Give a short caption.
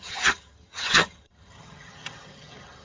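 Three short, loud wet scraping splats as thick masala paste is slopped and scraped out of a bowl onto a tray of raw fish pieces.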